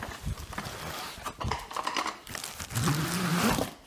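Plastic packaging crinkling and rustling as the bagged accessories of a new pull-up bar are handled and unpacked, busiest about three seconds in, with a short low humming sound at the same moment.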